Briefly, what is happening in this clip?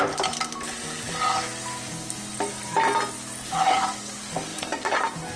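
Cashew nuts sizzling as they fry in shallow oil in a non-stick kadai, with a silicone spatula stirring them and scraping across the pan in several separate strokes.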